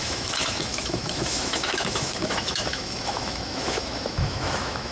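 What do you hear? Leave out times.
Scattered clicks, knocks and clinks of a man climbing a ladder fixed to a pine trunk, with his climbing harness and metal gear rattling.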